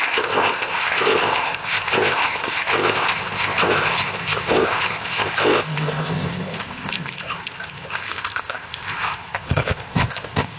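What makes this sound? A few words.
hand pump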